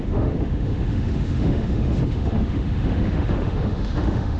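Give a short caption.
Backhoe loader's diesel engine running under load while the arm digs.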